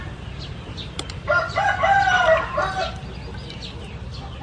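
A rooster crows once, a drawn-out call of about a second and a half that starts about one and a half seconds in, over a low steady rumble.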